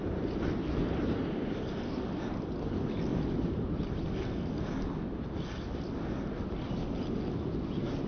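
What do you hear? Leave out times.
Wind buffeting the microphone, a steady low rumble, with the sea's wash behind it.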